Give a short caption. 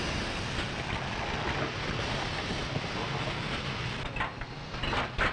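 Stereotype plate-casting machine running as it casts curved lead printing plates.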